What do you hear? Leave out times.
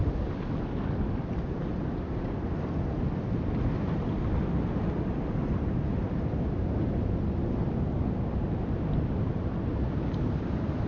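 Ocean surf washing over shoreline rocks.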